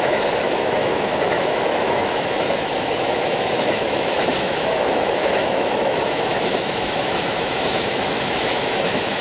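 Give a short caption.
Interior running noise of a JR Hokkaido KiHa 40 diesel railcar with its N-DMF13HZI diesel engine: a steady rumble of engine and wheels on rail.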